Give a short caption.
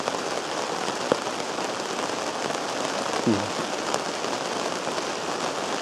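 Steady rain falling on the canvas of a big canvas tent, heard from inside: an even, unbroken patter of drops on the fabric, coming down hard.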